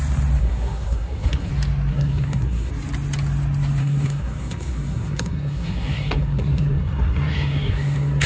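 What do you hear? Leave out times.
Wiping and handling around a car's center console and gear shifter.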